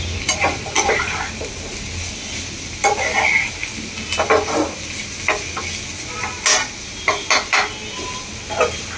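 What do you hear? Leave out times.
Metal spoon stirring and scraping diced raw banana in a nonstick frying pan, with irregular clinks and scrapes against the pan over a steady sizzle of frying oil.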